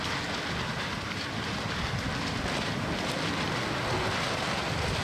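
Storm with heavy rain and strong wind: a steady, dense hiss of rain made of many small hits, with wind rumbling low on the microphone.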